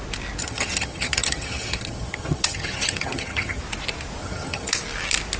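Scattered small clicks and scrapes, with three sharper clicks about 2.5, 4.5 and 5.2 seconds in, from a climber moving down a via ferrata: metal climbing gear clinking and boots on rock.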